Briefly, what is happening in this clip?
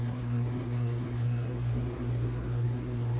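A steady low hum, with faint rasps of a serrated knife sawing through the crusty surface of an air-fried pork chop on a cutting board.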